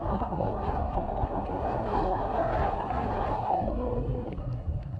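Wind buffeting the microphone of a camera riding along on a moving bicycle: a loud, steady rumble that eases off about four seconds in, with faint regular ticking near the end.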